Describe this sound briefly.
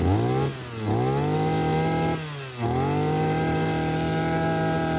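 Robin NB21 21cc two-stroke brush cutter engine being revved. The throttle is opened and held at high revs.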